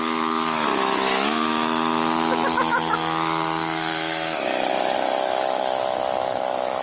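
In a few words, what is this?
mini bike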